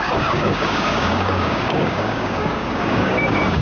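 Street traffic noise with a car engine running close by, and a single sharp knock about two seconds in.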